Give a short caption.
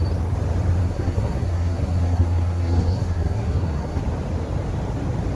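Steady low rumble of city traffic.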